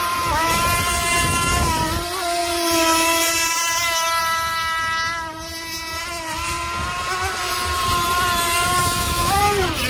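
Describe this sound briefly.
Full-modified Zenoah 32cc two-stroke gasoline engine of an RC model speedboat running at high revs.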